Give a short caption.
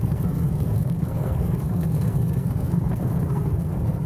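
DN-class iceboat sailing at speed: a steady low rumble of its runners on the ice mixed with wind noise.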